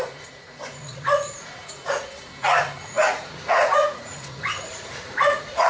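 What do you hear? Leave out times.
Neapolitan mastiff eating from a bowl, its jaws smacking and chewing in a run of short, sharp clicks.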